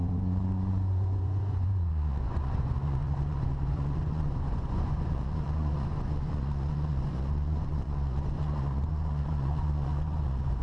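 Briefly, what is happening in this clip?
Renault Clio Sport 172's 2.0-litre four-cylinder engine pulling the car along, heard from a camera on the car's side with road noise.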